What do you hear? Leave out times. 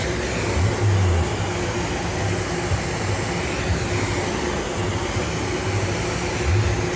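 Carpet-cleaning extraction wand spraying and vacuuming commercial carpet: the extractor's suction runs with a steady roar and hum.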